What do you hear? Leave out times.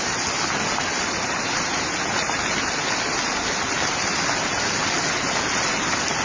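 Steady rain, an even hiss heaviest in the high end, with no single drops standing out.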